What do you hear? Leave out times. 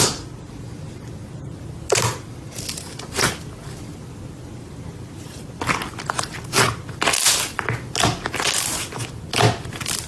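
Fluffy slime being poked, squeezed and folded by hand, giving sharp wet pops and clicks.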